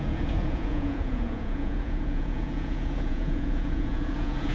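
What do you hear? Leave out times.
Mercedes-Benz Citaro G C2 articulated bus standing with its engine idling: a steady low rumble and hum.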